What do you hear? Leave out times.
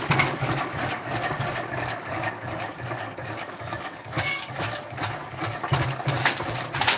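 1926 Rumely M winch tractor's engine running just after starting, with a rapid, even clatter of firing strokes.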